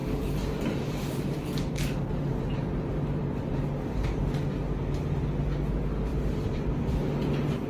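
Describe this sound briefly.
Comb strokes through long hair.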